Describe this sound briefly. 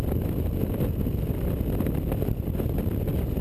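Steady low rumble of wind buffeting the microphone, with road and engine noise from a touring motorcycle cruising at highway speed.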